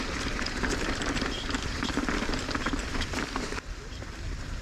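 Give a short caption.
Riding noise of a mountain bike on a rough, frozen dirt track: a steady rush of wind on the camera microphone and tyre rumble.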